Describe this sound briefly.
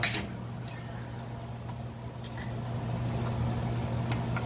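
Hand tools and metal engine parts clinking and knocking as a two-stroke brush cutter engine is worked on.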